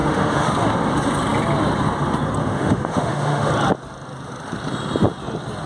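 Car engine and road noise heard from inside a moving car's cabin. About three and a half seconds in it cuts off suddenly with a click, leaving a quieter background with another click near the end.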